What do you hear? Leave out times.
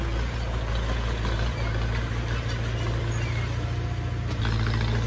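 Komatsu bulldozer's heavy diesel engine running steadily, with a deep low rumble.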